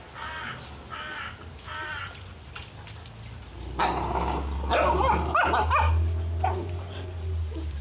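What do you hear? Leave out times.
Cane Corso puppies barking and growling in play.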